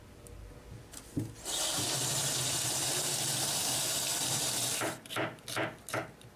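Kitchen tap running into a stainless-steel sink for about three seconds while a hand is rinsed under it, then shutting off. Then a ceramic knife slices green pepper on a plastic cutting board, about five quick knocks on the board.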